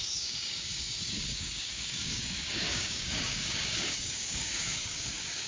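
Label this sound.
air blow gun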